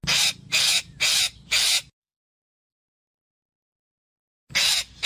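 Red-breasted parakeet (betet) calling: four loud, harsh calls about half a second apart, a pause of a few seconds, then three more near the end.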